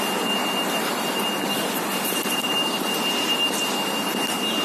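A steady high-pitched tone held without a break, over a low background hiss with a few faint clicks.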